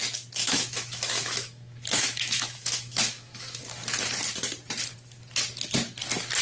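Plastic-wrapped soap packets, cardboard and bubble wrap rustling and crinkling as they are handled in a box, in uneven spells, over a low steady hum.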